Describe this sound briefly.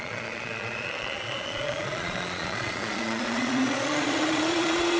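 Vitamix blender motor running at full tilt, blending oil, lemon juice, garlic and egg white into a thick, mayonnaise-like garlic sauce.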